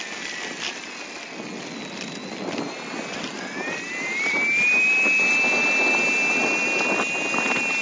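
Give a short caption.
Riding noise from a moving bicycle: a steady high whine that sags in pitch a couple of times.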